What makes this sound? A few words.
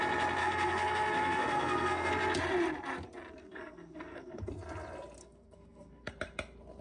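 can opener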